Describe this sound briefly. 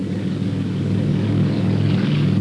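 Piston engines and propellers of a four-engine propeller airliner, a steady drone in flight that grows a little louder.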